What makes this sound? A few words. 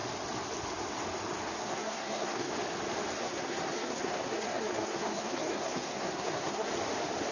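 flowing water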